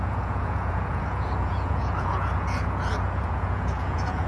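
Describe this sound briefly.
Canada geese honking faintly a few times over a steady low rumble that slowly grows louder.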